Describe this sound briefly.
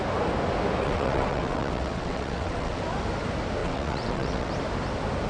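Steady outdoor background noise, an even rush.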